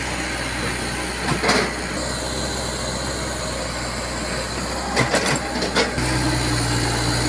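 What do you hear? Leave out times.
Komatsu PC70 hydraulic excavator's diesel engine running, its note stepping up and down several times as the hydraulics take load while the bucket digs. A few sharp knocks stand out.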